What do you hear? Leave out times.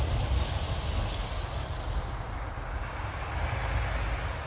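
Small birds chirping, many short high calls scattered throughout, over a steady outdoor background with a low rumble.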